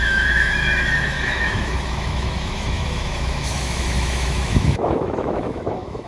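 Alstom Coradia LINT 41 diesel railcar (class 1648) close by, its engine humming low under a high, steady squeal that dies away about one and a half seconds in. Near the end the sound changes abruptly to quieter station ambience.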